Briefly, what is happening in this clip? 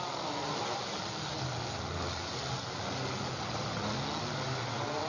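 Engines of several modified compact pickup trucks revving hard, rising and falling in pitch as the trucks ram and shove one another.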